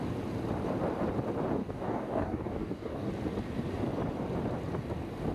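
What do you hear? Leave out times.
Wind buffeting the microphone: a steady, fairly loud rushing noise that gusts up and down, heaviest in the low end.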